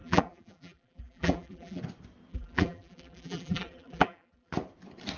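Chef's knife chopping rhubarb stalks on a plastic cutting board, a sharp knock of the blade on the board with each cut, about one cut a second, with a brief pause about two-thirds of the way through.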